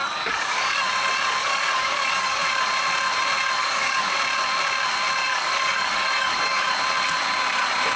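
Power drill running slowly and steadily, a 3.2 mm cobalt drill bit cutting a pilot hole into a snapped engine head bolt, drilled dry without cutting fluid. The motor's steady whine starts as the drill begins turning and holds an even pitch throughout.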